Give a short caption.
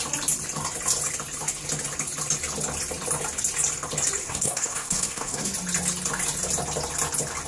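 Water running from a hose into the plastic wash tub of a Sharp twin-tub washing machine, a steady splashing fill that tests whether the newly replaced drain-valve seal holds water.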